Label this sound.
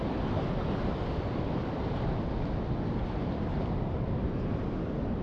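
sea waves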